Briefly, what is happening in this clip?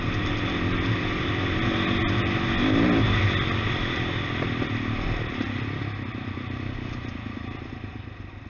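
KTM 530 EXC single-cylinder four-stroke motorcycle engine running at low speed across a wooden plank bridge, with loose boards clattering under the tyres.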